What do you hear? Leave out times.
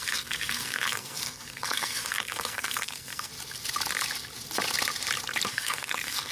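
Hands squeezing, breaking and crumbling soaked sand-cement blocks in a tub of water: irregular sloshing and splashing, with wet grit crackling and trickling back into the water.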